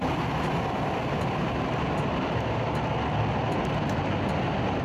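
Thunderbird limited express heard from inside the passenger car, running at speed with a steady rumble of wheels on rail. A fraction of half a second in, a loud rush of air noise comes in and holds as the train runs into a tunnel.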